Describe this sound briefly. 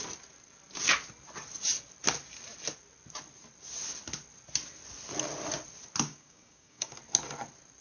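Paper rustling and sliding on a desk, broken by sharp clicks and taps as pens are set down and picked up.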